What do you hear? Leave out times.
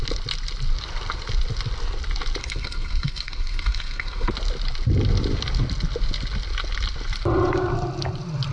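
Water gurgling and sloshing, with many scattered sharp clicks and a couple of heavier knocks.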